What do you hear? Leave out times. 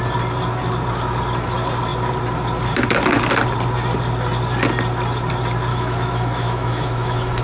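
A steady low electrical hum with three brief clusters of clicks and scuffing.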